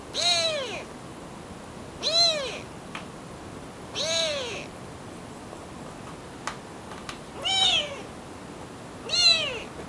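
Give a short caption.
Very young kitten mewing repeatedly.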